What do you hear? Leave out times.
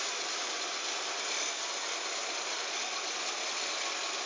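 Tyre bead-remover machine running with a steady, even mechanical noise that does not change.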